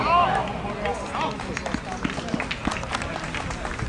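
Footballers shouting on the pitch, loudest in the first half second, with fainter calls and scattered short knocks of boots and ball through the rest.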